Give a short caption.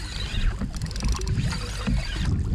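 Wind buffeting the microphone and sea water moving around a kayak.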